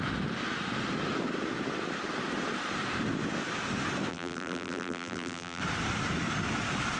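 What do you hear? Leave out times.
Long intermodal freight train of container and trailer wagons rolling past at speed: a steady rush of wheels on rail.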